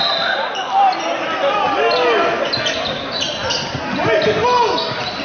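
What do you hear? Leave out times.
A handball bouncing and thudding on a wooden sports-hall court during play, with players' and spectators' voices shouting. The sound echoes around the large hall.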